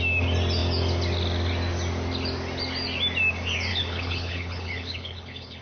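Background nature soundtrack of birds chirping and calling over a low steady hum, fading out steadily toward the end.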